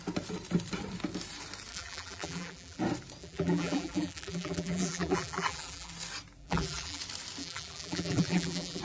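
Vegetable dosa sizzling in oil in a nonstick frying pan as it crisps, with a spatula scraping under it and one sharp knock about six seconds in.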